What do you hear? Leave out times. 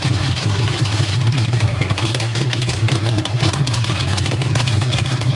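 Austin gasser hot rod's engine idling loudly and steadily, an even, rapid exhaust beat with no revving, as the car creeps forward at walking pace.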